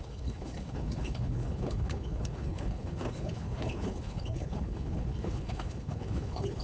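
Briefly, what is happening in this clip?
Vehicle driving on a rough dirt road, heard from inside the cab: a steady low rumble with frequent rattles and knocks.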